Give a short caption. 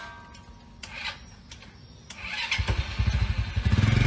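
Small underbone motorcycle engine being kick-started: a few sharp clicks of the kick lever.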